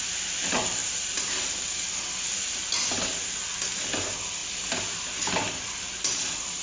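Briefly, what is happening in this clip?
Peas and onion frying in oil in a metal wok, sizzling, while a flat metal spatula stirs and scrapes them against the pan in repeated strokes.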